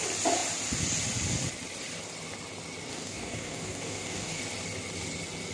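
Minced meat with spices and a splash of water sizzling and hissing in a wok as it is fried and stirred with a spatula. The hiss is louder for about the first second and a half, then settles into a steadier, quieter sizzle.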